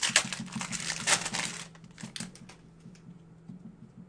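Foil wrapper of a Panini Prizm trading-card pack being torn open and crinkled for about two seconds. Then come a few light clicks and rustles as the cards are handled, over a faint steady hum.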